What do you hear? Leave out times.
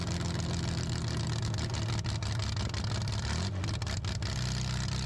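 Holden grey motor straight-six of a dragster running at low revs.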